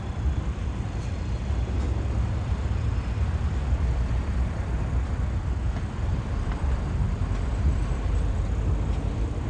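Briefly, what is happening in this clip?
Road traffic passing close by over a steady low diesel engine drone.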